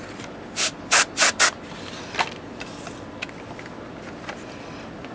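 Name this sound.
airbrush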